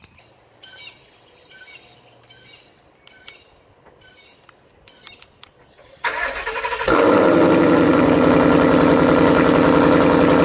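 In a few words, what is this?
car engine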